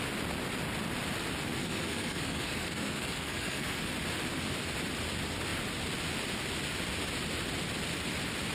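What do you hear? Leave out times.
Steady wind rushing over a wrist-mounted camera's microphone during a tandem parachute descent under an open canopy.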